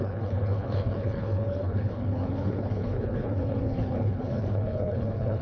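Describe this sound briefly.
Steady rumble of airflow around a glider cockpit on a fast final glide, with a faint thin tone that keeps wavering up and down in pitch.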